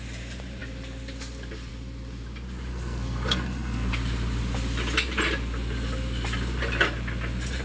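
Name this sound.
excavator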